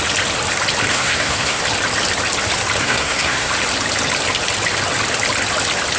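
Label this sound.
waterfall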